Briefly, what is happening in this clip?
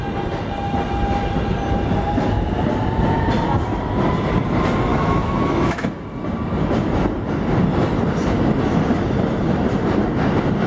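New York City Subway train running past along the platform.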